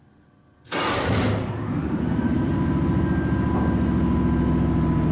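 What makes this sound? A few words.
elevator motor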